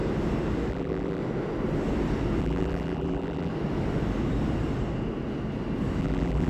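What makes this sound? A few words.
subway train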